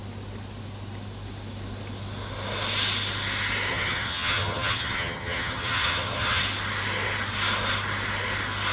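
Airbrush spraying heavily thinned paint at about 1 bar through a 0.15 mm nozzle: a steady hiss of air and paint, fainter at first and louder from about two and a half seconds in, swelling and dipping as the trigger is worked, then cutting off suddenly near the end.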